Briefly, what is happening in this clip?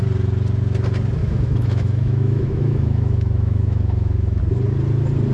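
Side-by-side UTV engine running while driving over a rough dirt trail, heard from on board.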